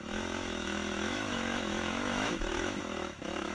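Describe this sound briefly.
Honda CRF four-stroke dirt bike engine heard from on the bike, revving up and down as it is ridden hard along a rough trail, with clatter and knocks from the bike over the ground.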